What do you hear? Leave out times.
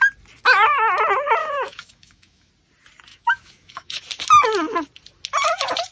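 Pomeranian whining in a series of drawn-out, wavering calls that rise and fall in pitch, about eight in all with pauses between them. There are also a couple of short sharp clicks.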